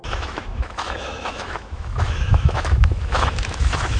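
Footsteps of a hiker walking on a sandy trail, starting about a quarter second in, as irregular soft steps over a low rumble.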